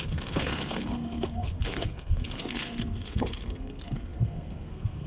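Clear plastic film wrapped around a thermal label printer crinkling and crackling in irregular bursts as the printer is handled and turned over in the hands.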